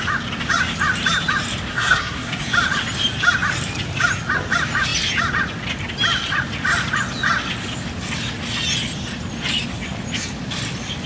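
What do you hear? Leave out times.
A large flock of blackbirds calling at once: a dense, continuous chatter of many overlapping calls.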